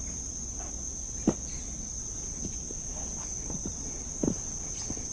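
Insect chorus: a steady high-pitched trill, with a few faint soft taps scattered through it.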